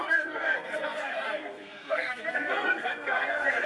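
People talking in a crowded room, their voices overlapping into unclear chatter.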